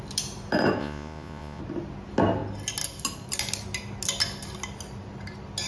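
Two sharp knocks on a glass saucepan, each ringing briefly, then a quick run of light clinks as metal chopsticks stir instant noodles against the glass.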